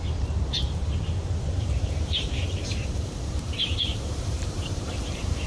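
Small birds chirping in short scattered calls, a few close together about four seconds in, over a steady low rumble.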